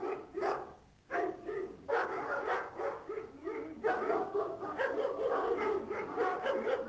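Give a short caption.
Several Presa Canario dogs in a kennel barking together, a dense run of overlapping barks with short lulls.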